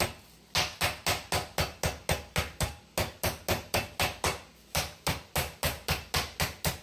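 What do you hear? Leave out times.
Metal meat mallet pounding chicken breasts flat through plastic wrap on a plastic cutting board.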